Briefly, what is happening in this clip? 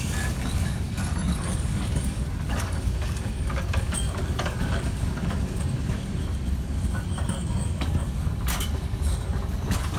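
Narrow-gauge passenger cars of the Durango & Silverton steam train rolling slowly past, with a steady low rumble and clicking of wheels over the rail joints.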